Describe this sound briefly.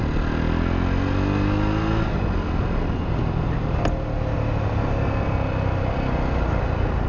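Motorcycle engine running while riding.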